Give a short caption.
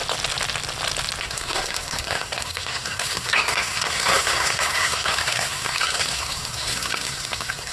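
Fish pieces deep-frying in hot oil in a wok, a steady sizzle full of irregular crackles and pops.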